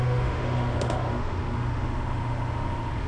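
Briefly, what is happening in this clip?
Scattered sharp clicks of a computer mouse, about eight.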